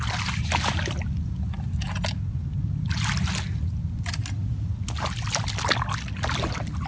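A person wading through shallow pond water, feet and legs sloshing in short, irregular splashes over a steady low rumble.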